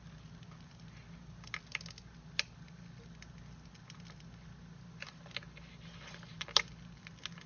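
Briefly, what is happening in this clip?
Crinkling and crackling of a plastic snack-cake wrapper as fingers pick and tug at it while it resists tearing open, in scattered sharp crackles over a steady low hum.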